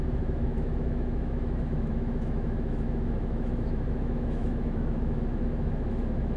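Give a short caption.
A double-decker bus's diesel engine running at a steady pace, a constant low hum with no revving.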